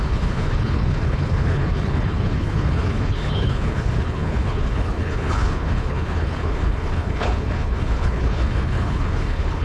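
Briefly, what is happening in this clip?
Steady low rumble of a car driving on city streets: engine and tyre noise.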